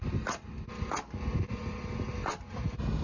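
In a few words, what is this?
nail gun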